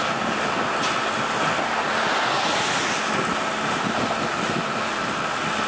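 Steady diesel engine hum from the work train below, with a road vehicle passing close by about two and a half seconds in, its noise swelling and fading.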